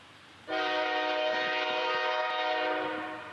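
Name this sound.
train horn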